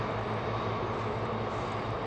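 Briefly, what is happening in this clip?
Train running past along the valley: a steady rumble of wheels on track with a low hum under it.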